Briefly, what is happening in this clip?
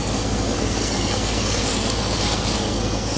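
Steady mechanical hum with hiss while cleaning foam is sprayed onto a cloth car seat.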